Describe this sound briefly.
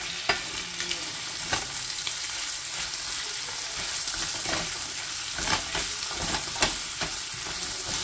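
Cubed beef sizzling as it sears in a frying pan, with a steady hiss of hot oil. A utensil stirs the meat and clicks and knocks against the pan now and then.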